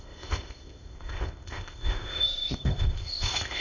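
A sliding patio door being moved, with small clicks and knocks and two low thumps about three seconds in.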